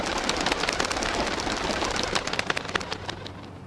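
A flock of pigeons flying close past, wings clattering and flapping in a rapid run of claps that fades away over the last second.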